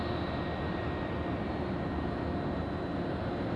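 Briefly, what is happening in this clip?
Boeing 737-300's CFM56 turbofan engines at takeoff thrust during the takeoff roll.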